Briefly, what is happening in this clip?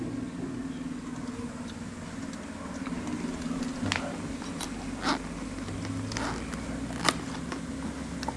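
Steady low hum of a running air-handler blower fan, with scattered clicks and knocks from handling.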